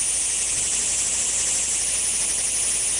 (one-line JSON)
{"title": "綠屋民宿, 桃米里 Puli Township - Birds singing", "date": "2015-08-26 15:47:00", "description": "Birds singing\nZoom H2n MS+XY", "latitude": "23.94", "longitude": "120.92", "altitude": "495", "timezone": "Asia/Taipei"}